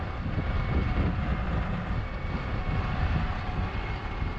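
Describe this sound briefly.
Farm tractor's engine running steadily as the tractor drives, carrying a section of boom.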